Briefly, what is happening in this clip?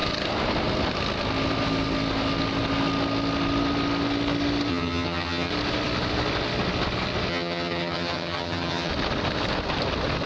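Vintage two-stroke Lambretta and Vespa scooter engines running at road speed, the engine note climbing slowly in long pulls.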